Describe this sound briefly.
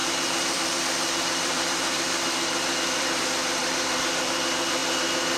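John Deere combine running at harvest load while its unloading auger pours shelled corn into a grain cart: a steady engine drone with a thin high whine over a wide hiss.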